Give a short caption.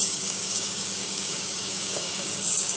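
Seedai balls of rice-flour dough deep-frying in hot oil in a steel kadai over a low flame: a steady sizzle studded with sharp crackling pops.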